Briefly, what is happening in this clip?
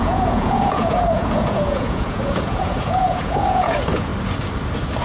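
A dove cooing a low phrase over and over, with a few sharp metallic clinks from the crucible being handled in the paint-tin furnace.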